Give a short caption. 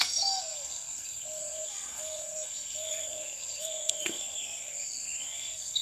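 Birds chirping and calling over a steady high-pitched insect drone, with runs of short repeated lower-pitched calls here and there.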